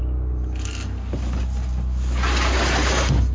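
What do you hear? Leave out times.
Fishing gear being handled over a steady low hum.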